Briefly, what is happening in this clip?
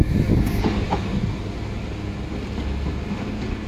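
Class 172 diesel multiple unit passing close by.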